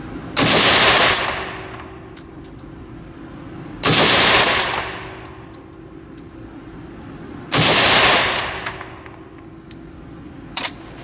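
Three shots from a Pattern 1914 .303 bolt-action rifle, about three and a half seconds apart, each ringing out with a long echo off the walls of an indoor range. Sharp metallic clicks follow each shot as the bolt is worked, with two more clicks near the end.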